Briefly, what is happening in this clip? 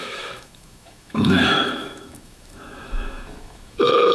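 A man burping several times, the last belch the longest and loudest, as he tries to make room in a stomach full of spicy noodles and milk.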